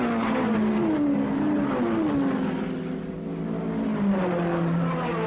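Racing sports car engines passing at speed, each engine note falling in pitch in a series of steps as the cars go by.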